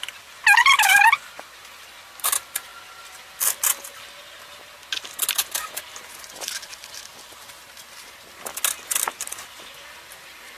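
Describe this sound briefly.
Plastic glittered fern sprays rustling and crackling as they are handled and pushed into floral foam, in short scattered clicks.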